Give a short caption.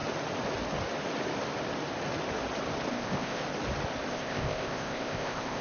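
Fast-flowing stream rushing and churning over rocks as white water, a steady, unbroken rush of water.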